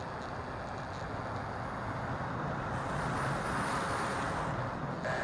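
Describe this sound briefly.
Skywalker 1880 RC plane's AX2814 brushless electric motor and APC 9x6 pusher propeller droning in flight, a steady noisy whine with a few held tones.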